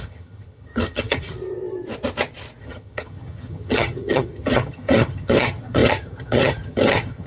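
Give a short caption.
A kitchen knife chopping red onion on a plastic cutting board.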